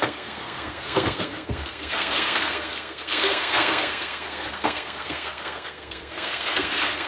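Someone rummaging for small plastic paint containers: a handful of scattered knocks and clatters with stretches of rustling in between.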